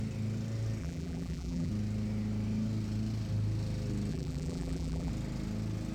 burg/wupper, schlossbergstraße: friedhof - the city, the country & me: cemetery
gardener cutting gras
the city, the country & me: may 6, 2011